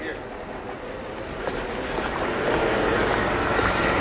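A motor vehicle passing along the street, a steady rumble of engine and tyres that grows louder as it approaches.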